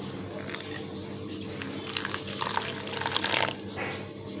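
Water poured into a steel bowl of gram flour, chopped onion and green chilli: faint splashing and trickling, strongest between about two and three and a half seconds in.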